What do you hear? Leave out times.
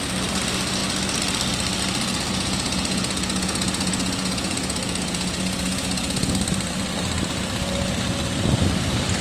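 Kobelco hydraulic excavator's diesel engine running steadily as it digs mud and swings the loaded bucket.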